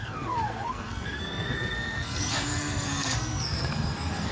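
Motor and propeller of a small RC Cessna 177 float plane whining as it taxis on water. The pitch dips sharply about half a second in, climbs back, then rises higher a couple of seconds in as the throttle opens. A low rumble runs underneath.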